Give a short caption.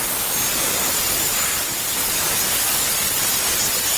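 Handheld hairdryer running steadily on the wet painted front of a sideboard: a constant rush of blown air with a faint high whine.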